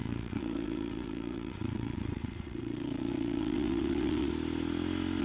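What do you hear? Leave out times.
ATV engine running under load on a dirt track, its pitch dropping and rising as the throttle is eased off and opened again.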